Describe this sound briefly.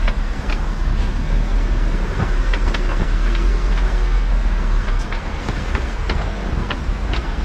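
Jeep Wrangler Rubicon crawling over a rocky trail.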